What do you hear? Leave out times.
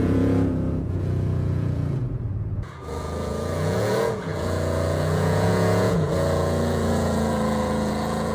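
Loud car engines revving and accelerating in a string of abrupt cuts, the pitch sweeping up and down.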